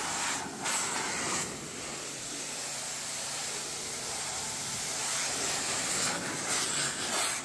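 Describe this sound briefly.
Electric car-drying blower running steadily, a loud rush of air from its nozzle as it blasts water off the paint, grille and headlight.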